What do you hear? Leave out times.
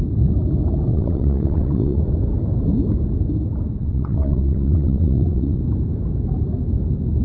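Deep underwater ambience: a steady low rumble of water with occasional gurgling bubbles.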